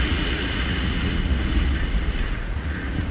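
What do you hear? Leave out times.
Wind buffeting the microphone over the low rumble and rattle of a mountain bike riding fast on a dirt trail, with a few knocks from bumps.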